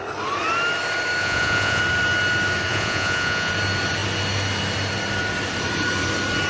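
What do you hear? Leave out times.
Leaf blower running steadily with a high whine.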